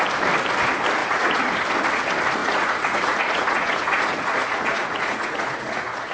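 Audience applause: a room of people clapping steadily, tapering off near the end.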